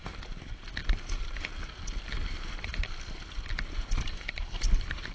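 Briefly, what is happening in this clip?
Mountain bike ridden over a dirt forest singletrack: tyres crunching on the trail and the bike rattling and clicking irregularly over bumps, with a steady low rumble of wind on the microphone.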